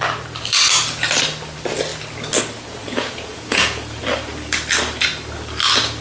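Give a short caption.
Close-up crunching and chewing of crisp tortilla chips in the mouth: about a dozen short, irregular crunches.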